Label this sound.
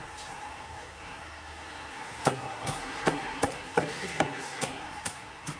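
meat cleaver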